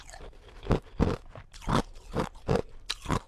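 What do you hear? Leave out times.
Crushed ice being bitten and chewed close to a clip-on microphone.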